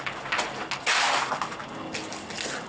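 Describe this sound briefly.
Footsteps on scattered debris and rubble: irregular crunches and scrapes.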